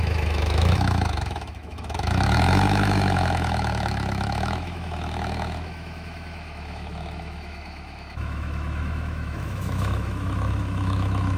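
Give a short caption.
Mahindra tractor diesel engines running, the sound changing abruptly a few times.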